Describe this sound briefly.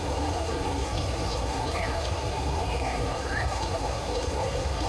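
Birds calling in the bush.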